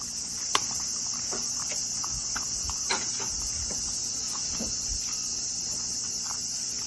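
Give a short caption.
A cat eating dry kibble from a ceramic bowl: a dozen or so scattered short, sharp crunches and clicks over a steady high hiss.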